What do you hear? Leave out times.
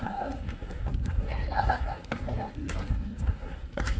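Footsteps crunching over stony dirt ground, with wind rumbling on the microphone.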